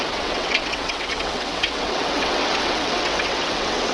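Steady wash of sea surf breaking on a rocky shore, with a few faint small clicks.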